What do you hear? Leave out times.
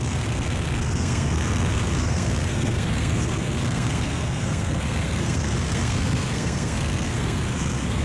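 Harsh noise wall: a dense, unchanging wall of distorted static filling the whole range from deep rumble to hiss, with a slow wavering sweep in the upper part.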